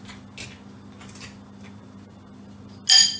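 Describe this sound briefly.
Metal spoon tapping and scraping against a ceramic bowl and plate as tomato sauce is spooned out and spread: many light clicks.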